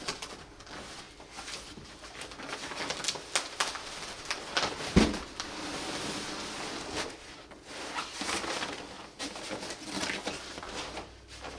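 Long cardboard shipping box being tipped and handled, its flaps scraping and crinkling as a folding cot's fabric carrying bag is pulled out with rustling and rubbing, with a heavy thump about five seconds in.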